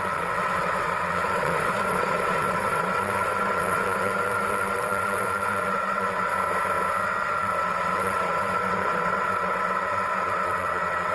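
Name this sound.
drone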